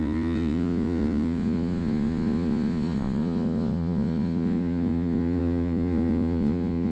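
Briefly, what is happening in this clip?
Can-Am Renegade 1000 XMR ATV's V-twin engine running on a trail ride, its pitch rising and falling with the throttle.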